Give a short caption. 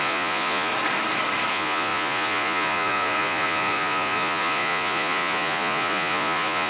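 Hydraulic double-chuck spindle veneer lathe running: a steady machine whir with a constant high whine and a fainter, higher tone that comes and goes.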